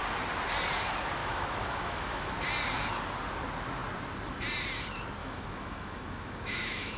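Crow cawing from a tree, five single caws about two seconds apart.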